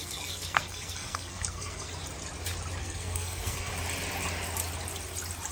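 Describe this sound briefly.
Garden pond fountain spraying water that splashes steadily onto the pond surface.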